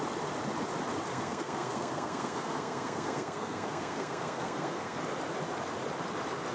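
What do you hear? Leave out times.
Stream water rushing through a narrow chute between boulders in a small cascade: a loud, steady rush.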